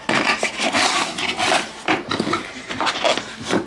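A cardboard perfume box being opened by hand, with a string of sharp clicks, scrapes and paper rustling as the box and its card insert are handled.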